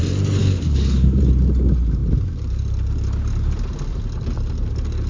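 Vehicle engines running at low speed, heard from inside a car: a low, steady drone that eases off a little about two seconds in.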